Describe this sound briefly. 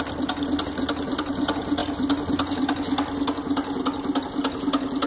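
Model Denny hot air engine running fast, its pistons and linkage making a quick, even clatter of clicks over a steady low tone. It is running on a very low burner setting.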